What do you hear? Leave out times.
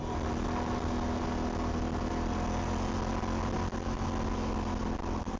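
Can-Am Renegade 800R XXC ATV's V-twin engine running under way on a dirt trail.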